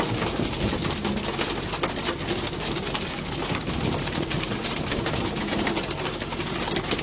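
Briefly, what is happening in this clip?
Steady running noise of a fishing boat at sea: the engine drone mixed with sea water rushing along the hull.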